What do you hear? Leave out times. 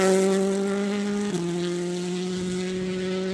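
Rally car engines running hard on a special stage.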